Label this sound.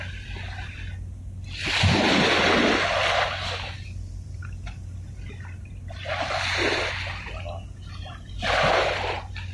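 waves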